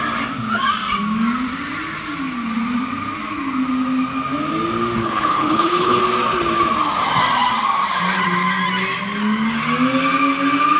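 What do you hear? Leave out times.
Drift cars sliding through the turns, their engines rising and falling in revs over steady tire squeal.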